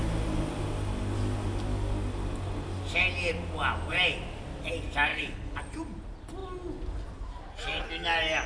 COUCOU LES NAUFRAGES ! papi cambouis - papi cambouis
COUCOU LES NAUFRAGES !
Toulouse, France, 30 May, ~19:00